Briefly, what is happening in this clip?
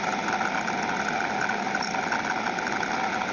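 Metal lathe running, spinning a fly-cutting head that mills the side face of a metal block on the carriage: a steady machine hum with several steady whining tones.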